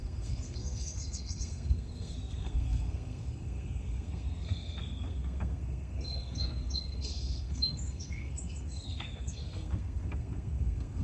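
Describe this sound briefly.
Songbirds singing.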